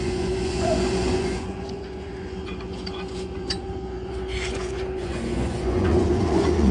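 Pump-hoist truck's engine idling steadily, with a few light metal clicks and one sharp tap about three and a half seconds in. The engine gets louder near the end.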